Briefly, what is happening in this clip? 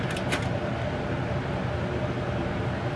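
A few light metal clicks as a fork works a slab of ribs loose from the inside of an electric smoker, over a steady low background hum.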